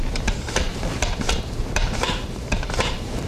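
A zucchini pushed back and forth over a mandoline slicer's blade, slicing off rounds in a quick, even run of scraping strokes, about three a second.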